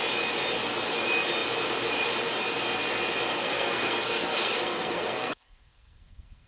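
A woodworking shop machine running steadily, a loud even rushing noise with a faint steady whine, which cuts off suddenly almost five and a half seconds in, leaving a quiet low rumble.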